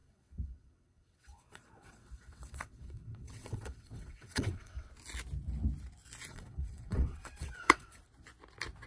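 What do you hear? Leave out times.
Paper and cardboard product packaging being torn open and unfolded by hand.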